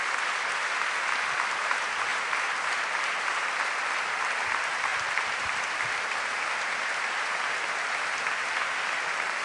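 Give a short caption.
Large audience applauding steadily, a long ovation of dense clapping that keeps up throughout.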